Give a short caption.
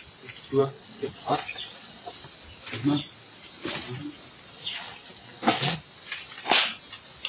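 Steady high-pitched buzzing of an insect chorus, with two sharp knocks.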